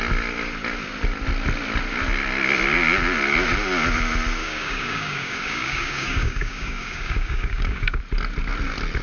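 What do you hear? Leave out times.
Dirt bike engine ridden hard, revving up and easing off again and again, with wind buffeting the microphone.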